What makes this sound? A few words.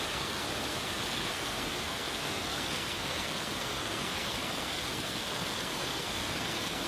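rushing noise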